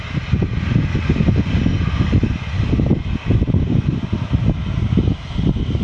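Boeing 737-800's CFM56-7B jet engines running at high power as the airliner starts its takeoff roll: a loud, steady jet rumble with a rough, fluctuating low end.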